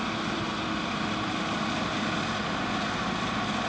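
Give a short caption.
Komatsu PC220 crawler excavator's diesel engine running steadily under working load as the boom lifts a bucket of dirt.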